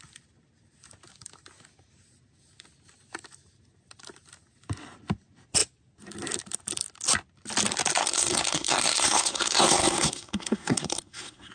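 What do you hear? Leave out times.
A small cardboard collector box being slit open and unpacked.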